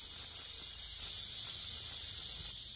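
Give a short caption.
Summer insect chorus.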